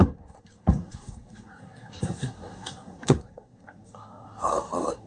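Close-miked eating sounds of a person chewing paratha: about four sharp, wet mouth smacks spaced through the first few seconds, then a rougher stretch of chewing noise near the end.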